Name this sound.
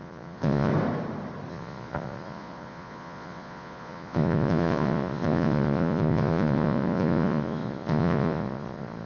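fireworks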